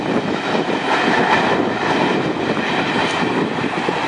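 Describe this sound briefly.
Empty steel coal hopper cars of a freight train rolling away over the rails.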